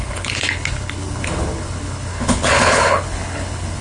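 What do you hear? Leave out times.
Plastic slime package being opened and handled.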